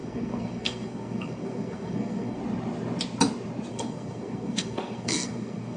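Metal fork clinking against a glass salad bowl while picking up lettuce: a handful of sharp clicks at uneven intervals, the loudest about halfway through.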